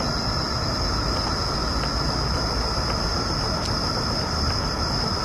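Insects, crickets or similar, chirring steadily in a high-pitched, unbroken ring over a low background hiss.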